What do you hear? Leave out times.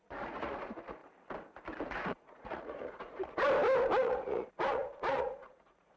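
A dog barking in three bouts of repeated barks.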